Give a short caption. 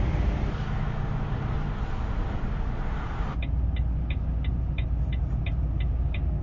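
Interior of a truck cab on the move.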